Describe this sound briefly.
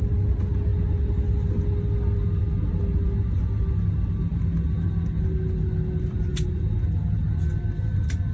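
Jet airliner cabin noise during the landing rollout: a loud, steady rumble from the engines and the wheels on the runway, with a faint engine tone slowly falling as the jet slows.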